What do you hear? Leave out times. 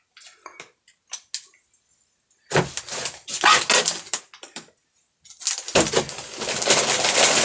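Clear plastic bags of Lego pieces crinkling and rustling as they are handled, with the bricks inside clicking against each other. There is a quiet pause.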